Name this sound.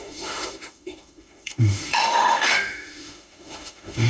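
plate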